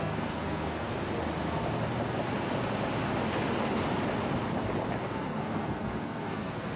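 City street traffic: cars driving past close by, a steady rush of tyre and engine noise that swells about three and a half seconds in as a car passes and then eases.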